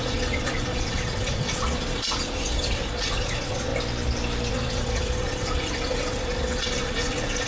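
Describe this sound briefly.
Aquarium filter trickling and dripping steadily over a low hum.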